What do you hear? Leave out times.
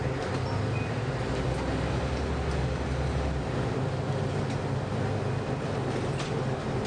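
City bus engine and drivetrain running, heard from the front of the passenger cabin.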